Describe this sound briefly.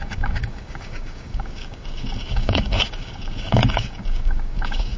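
Baby striped skunks nosing and brushing against a ground-level camera: fur rubbing and scratching over the housing, with a few sharp knocks as they bump it.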